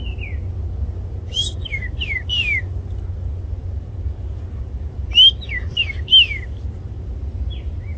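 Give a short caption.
Green-winged saltators singing, short phrases of quick down-slurred whistled notes. Three louder phrases from a nearer bird alternate with fainter, more distant phrases.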